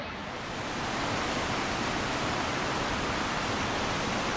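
Rushing water from a waterfall: a steady, even hiss of falling water that grows louder over the first second and then holds.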